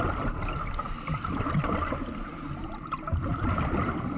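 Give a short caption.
Underwater sound of a surface-supplied diver breathing.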